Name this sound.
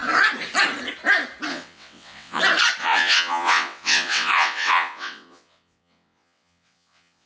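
puppy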